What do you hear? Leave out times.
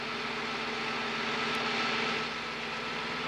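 Truck-mounted spraying machine blasting peat and fertilizer through a hose.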